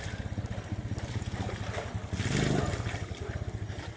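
A small engine running with a low, rapid, even throb that stops near the end. About two and a half seconds in, a loud rush of water splashing, as from a scoop of water poured out.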